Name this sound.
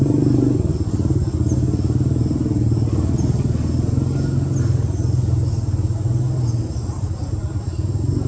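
rumble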